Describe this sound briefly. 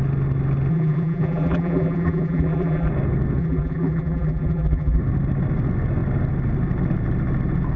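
Robinson R44 helicopter's piston engine and rotors heard from inside the cabin.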